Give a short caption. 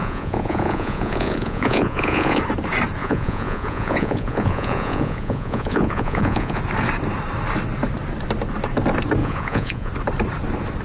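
Vinyl electrical tape being peeled off the roll and wrapped around a pair of wires. Short rasps of tape come off the roll, amid rustling and scattered small clicks from handling the wires.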